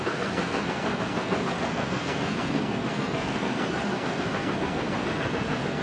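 Rake of Pullman coaches rolling past at speed, their wheels on the rails making a loud, steady clatter and rumble.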